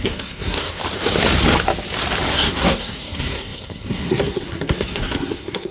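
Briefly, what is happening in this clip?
Plastic bags and rubbish rustling and crinkling as a gloved hand rummages through a bin of waste, with a few knocks in between.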